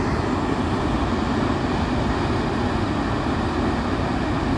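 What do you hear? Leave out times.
Lasifashaj River rushing through a rocky gorge in white-water rapids and falls, a steady roar of water.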